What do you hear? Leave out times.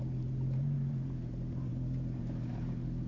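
Off-road SUV's engine running under load as it crawls up a rough dirt track, growing fainter as it climbs away, with the pitch rising briefly a few times as the throttle is worked over the ruts.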